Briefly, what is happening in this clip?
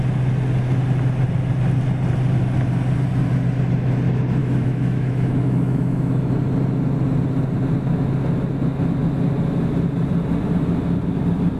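Car driving at speed, heard from inside the cabin: a steady mix of engine hum and road and tyre noise.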